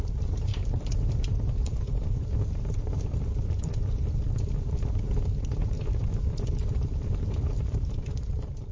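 Fire burning: a steady low rumble of flames with scattered sharp crackles, fading out near the end.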